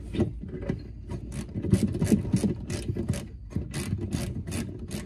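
Socket ratchet wrench clicking in a quick run of strokes, about four clicks a second, as it turns a 10 mm solenoid mounting bolt on a golf cart frame.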